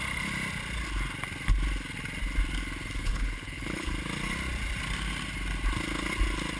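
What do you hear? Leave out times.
Dirt bike engine running as it rides a rough trail, with wind rushing over the camera microphone. Sharp knocks and rattles from the bike hitting bumps come through several times.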